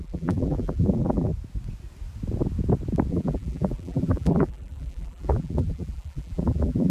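Gusty wind blowing over the microphone and through the hedges and grain, surging and dropping in irregular gusts, with a few sharp clicks.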